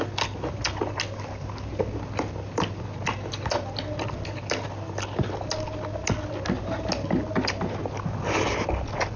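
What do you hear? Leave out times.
Close-miked eating sounds: two people chewing and smacking their lips over rice, curry and fried chicken, with many sharp wet mouth clicks.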